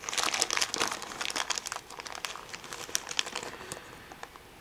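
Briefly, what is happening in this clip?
Crinkling and rustling of a small plastic parts bag being handled, with the small brass pivot balls inside clicking against each other in irregular bursts.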